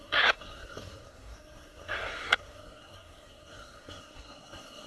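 Freight train's tank cars rolling slowly past with a low rumble. Two short bursts of radio static, one about half a second in and a softer one about two seconds in, and a sharp click at two and a half seconds.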